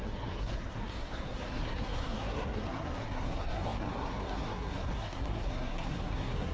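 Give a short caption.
Steady city road traffic heard from a moving bicycle: cars running in the lanes alongside, a continuous wash of engine and tyre noise.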